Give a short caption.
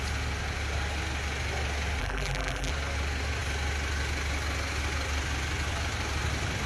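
Toyota Land Cruiser hardtop's engine idling steadily.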